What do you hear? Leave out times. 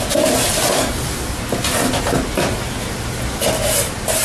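Paintbrush loaded with latex paint stroking over a wooden birdhouse.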